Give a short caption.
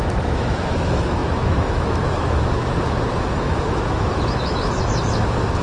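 Steady rush of a fast-flowing river current.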